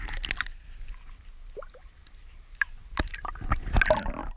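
River water sloshing and gurgling around a submerged action camera, muffled under a steady low rumble, with scattered sharp clicks and knocks that cluster about three and a half seconds in.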